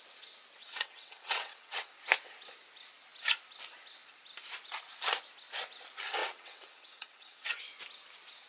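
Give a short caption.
Irregular crackling and rustling with scattered sharp snaps.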